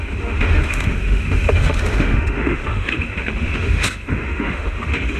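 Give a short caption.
Rushing water and wind buffeting a camera mounted on the nose of a surfboard riding a wave, a loud continuous rumble with frequent small knocks.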